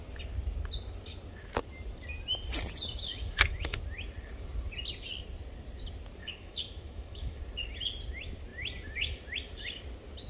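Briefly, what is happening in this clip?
Songbirds calling throughout in quick runs of short descending chirps.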